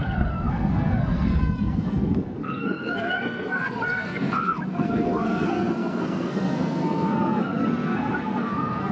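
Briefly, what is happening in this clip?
Mako, a steel hyper roller coaster.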